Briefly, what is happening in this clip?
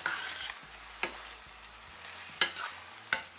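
Red cabbage stir-fry sizzling in a stainless-steel pan while being stirred, with irregular clinks and scrapes of the spoon against the pan.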